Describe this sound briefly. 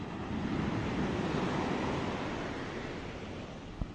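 Small surf breaking and washing up a sandy beach.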